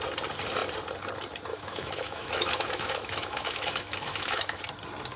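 Dry pasta poured from its bag into a steel pot of boiling water: a rapid, dense clatter of small pieces hitting the pot and each other, heaviest about two and a half seconds in.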